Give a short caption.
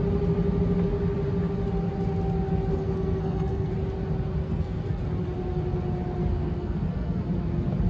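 Airbus A320-212's CFM56 jet engines running at idle during taxi, heard inside the cabin.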